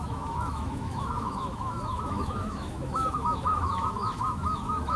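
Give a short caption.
Many caged zebra doves cooing at once, their rapid trilled coos overlapping without a break, over a low background rumble.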